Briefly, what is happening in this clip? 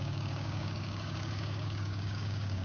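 Engine of a lifted pickup mega truck running at a low, steady speed.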